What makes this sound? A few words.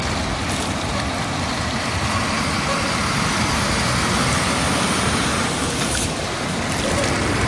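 ferry engine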